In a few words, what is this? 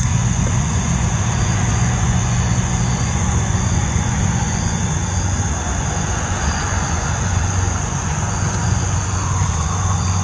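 cricket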